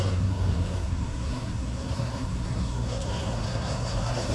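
Electric motor and gear drivetrain of an Axial SCX10 II rock crawler running as the truck crawls over rocks, over a steady low hum; the motor note grows stronger about three seconds in.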